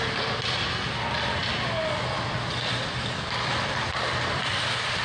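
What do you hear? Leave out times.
Youth ice hockey play.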